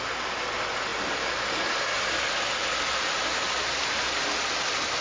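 Steady, even outdoor hiss with no distinct events, a little louder from about two seconds in.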